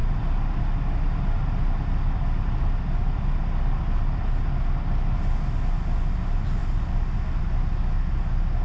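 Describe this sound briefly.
London bus engine running and idling in slow traffic, a steady low rumble heard from inside the bus.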